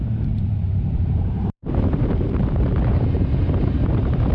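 Kawasaki Versys-X 300's parallel-twin engine running steadily at low speed, then, after a sudden break about two seconds in, riding at highway speed, louder and noisier with wind rushing over the microphone.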